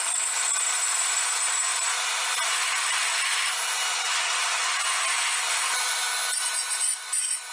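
Abrasive dressing stone held by hand against a spinning surface-grinder wheel: a steady gritty hiss over a high, steady whine, roughing off the wheel's formed profile to square its edge. About six and a half seconds in, the grinding gives way to a rapid on-off pulsing.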